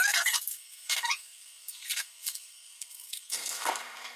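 A flexible plastic tub of potting soil being tipped and handled: short plastic squeaks at first, a sharp knock about a second in, then soft scattered clicks and rustling of the soil mix.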